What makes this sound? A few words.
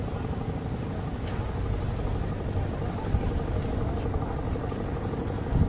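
street traffic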